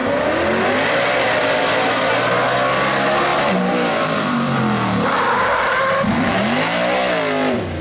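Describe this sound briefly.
Engine of a motorized firemen's drill rig running hard.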